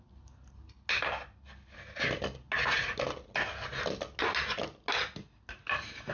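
Close-up handling of dishes and cutlery while preparing fruit salad: a run of short, irregular clinks and scrapes, about seven of them, starting about a second in.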